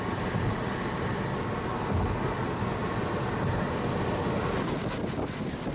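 Steady road and wind noise of a car being driven, heard from inside the cabin.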